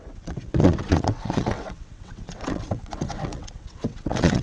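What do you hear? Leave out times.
Irregular knocks, clicks and rattles of kayak gear being handled: hard plastic fittings and a trolling-motor shaft and mount bumped and set in place.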